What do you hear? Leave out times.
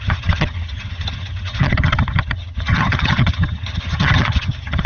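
Mountain bike ridden fast down a dirt trail: tyres rolling and crunching over the ground, with frequent irregular clatters and knocks as the bike hits bumps, louder in several rough stretches.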